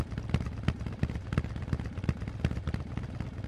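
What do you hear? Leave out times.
Harley-Davidson Forty-Eight's air-cooled 1200 V-twin running steadily through Vance & Hines aftermarket exhausts: a deep, even stream of sharp exhaust pulses with no revving.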